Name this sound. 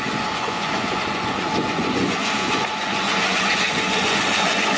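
diesel train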